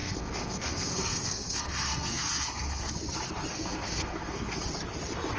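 Water jet from a hand-held hose spraying onto motorcycle plastic side panels, a steady hiss that eases off about three and a half seconds in.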